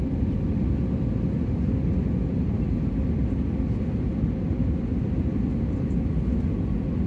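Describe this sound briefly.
Steady cabin noise of a jet airliner on its landing approach, heard inside the cabin by the window: a low rumble of engines and rushing air with a faint steady hum.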